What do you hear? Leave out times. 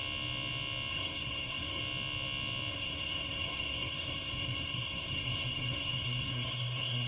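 Small electric circulation pump's motor running steadily: a continuous buzzing whine with a low hum beneath it, circulating water through the tubing.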